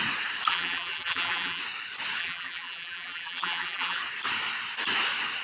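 Computer mouse buttons clicking: about nine faint, sharp clicks at irregular intervals, two of them in quick pairs, over a faint steady hiss.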